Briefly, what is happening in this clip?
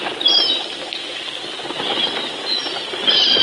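Gulls calling in flight: a few short, high, bending cries.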